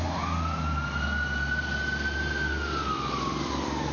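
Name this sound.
fire engine siren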